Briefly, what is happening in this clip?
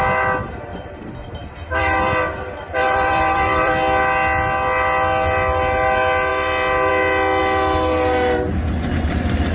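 Freight locomotive's multi-chime air horn sounding the grade-crossing signal: long, long, short, long.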